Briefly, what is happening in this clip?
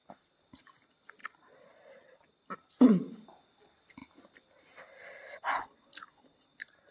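Close-miked chewing with many wet mouth smacks and clicks, a person eating rice and side dishes by hand.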